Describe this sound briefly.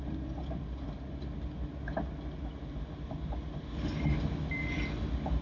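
Toyota Corolla DX running steadily, heard from inside the cabin.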